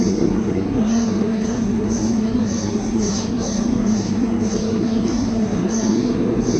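Short, high-pitched chirps repeating about twice a second, alternating between two pitches, over a steady low hum.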